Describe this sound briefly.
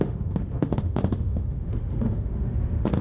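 Fireworks display.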